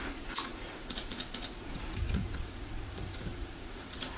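Computer keyboard being typed on: irregular keystrokes, with a quick run of them about a second in and a few more near the end.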